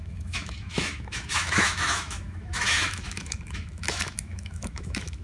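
Plastic shrink-wrap on a boxed manga set rustling and crinkling as it is handled, in a few short scuffs, the loudest about two and three seconds in. A steady low hum runs underneath.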